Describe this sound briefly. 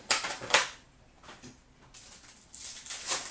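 A foil trading-card pack wrapper crinkling and tearing as it is ripped open by hand, in bursts of crackly rustling.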